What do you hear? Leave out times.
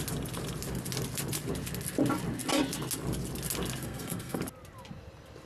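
Charcoal burning in a metal grill box while being fanned: scattered crackles and a few sharp pops over a steady rushing noise.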